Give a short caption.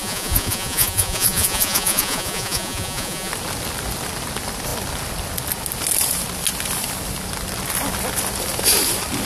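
Steady light rain, with scattered sharp ticks that come in clusters.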